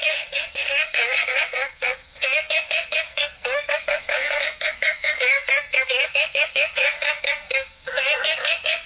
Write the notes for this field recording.
Frogs sound, Binaural recordings, Sony PCM D100+ Soundman OKM II